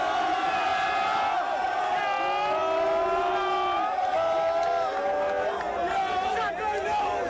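A group of football players chanting and shouting together in celebration, several voices holding long drawn-out notes at once.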